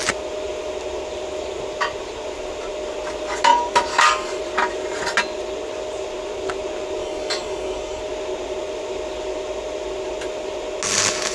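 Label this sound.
welding arc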